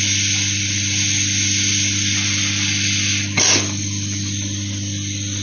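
Hot air rework station blowing a steady hiss of air over a low motor hum, with one short sharp noise about three and a half seconds in.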